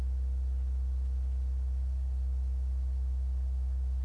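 Electric water pump for a boat's marine toilet running with a steady low hum while it builds up water pressure.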